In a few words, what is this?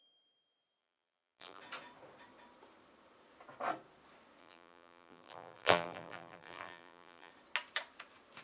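kitchen clatter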